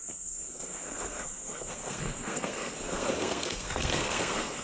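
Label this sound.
footsteps in brush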